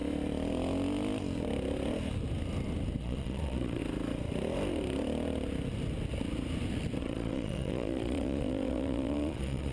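Honda XR500's four-stroke single-cylinder engine under load on a dirt motocross track, revs rising and falling several times with throttle and gear changes.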